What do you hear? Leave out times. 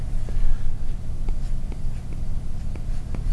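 Apple Pencil tip tapping and stroking across an iPad's glass screen during quick sketch strokes.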